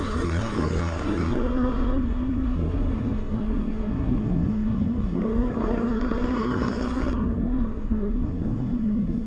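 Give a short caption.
Ford Mustang engine heard from inside the cabin under hard track driving. Its pitch climbs and falls with the throttle.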